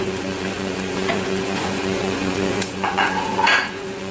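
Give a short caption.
Wooden spoon stirring and scraping chopped onion and garlic frying in oil in a nonstick pot.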